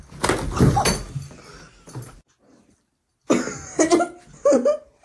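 A brief harsh, noisy burst about half a second in, then a child giggling in short bursts from about three and a half seconds in.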